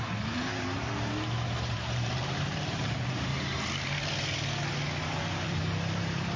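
Demolition derby cars' engines running, with a short rising rev about half a second in.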